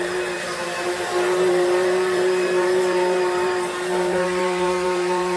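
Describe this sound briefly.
Two cordless orbital sanders running steadily, their pads grinding over the bare sheet metal of a car hood. The motors make an even whine.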